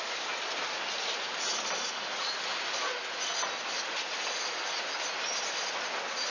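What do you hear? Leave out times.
Tracked excavators working a pile of demolition rubble: a steady dense clatter and scraping of broken concrete and masonry under the buckets, with scattered sharper knocks.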